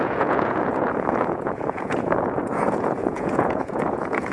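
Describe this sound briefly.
Mountain bike descending a loose, rocky gravel trail: tyres crunching over stones and the bike rattling, with wind on the microphone.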